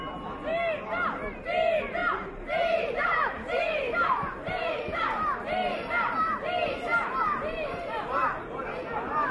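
Ring bell struck once to open the first round, its tone ringing for about a second. Then spectators shout loudly and repeatedly at the fighters, one call after another.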